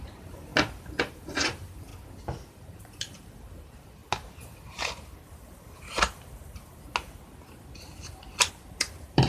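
Craft handling sounds: scissors snipping through acrylic yarn wrapped on a card strip, with scattered clicks and rustles of the card, and a louder knock near the end.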